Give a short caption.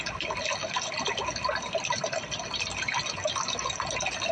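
Freshwater aquarium water circulating: a faint, steady patter of small drips and bubbles at the water surface.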